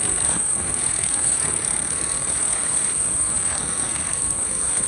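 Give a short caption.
Kubota M6040SU tractor's diesel engine running under load as it pulls a disc plough through wet, heavy mud, a steady rumble with no sharp knocks. A steady high-pitched hiss sits above it.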